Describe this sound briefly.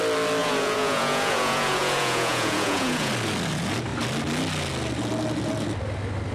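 Pro street four-wheel-drive pickup truck's engine at full throttle pulling a weight-transfer sled.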